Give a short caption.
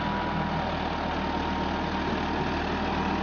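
Massey Ferguson 385 tractor's diesel engine running steadily under load as it pulls a loaded trolley up a dirt track, growing gradually louder as it comes closer.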